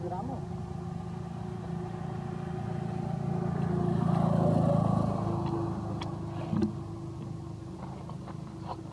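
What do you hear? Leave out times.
A motor vehicle running on the road.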